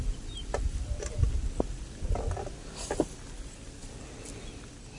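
Footsteps crunching over dry grass and rice straw, with scattered crackles and clicks and a low wind rumble on the microphone; the sounds die down and it turns quiet a little after halfway.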